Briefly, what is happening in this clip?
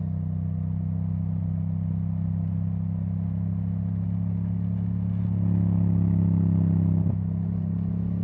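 2017 Yamaha MT-07's parallel-twin engine through a titanium Akrapovic exhaust with the dB killer removed. The note falls as the bike slows, holds steady through a long stretch of cruising.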